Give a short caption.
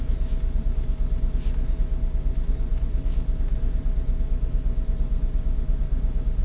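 Car engine idling steadily minutes after a cold start in sub-zero cold, heard from inside the cabin: a low, rapidly pulsing rumble with a faint steady whine.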